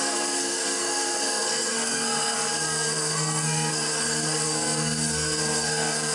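Sieg X2 CNC mini mill's end mill cutting aluminium at speed: a steady whine and hiss of the spindle and cutter working through the block.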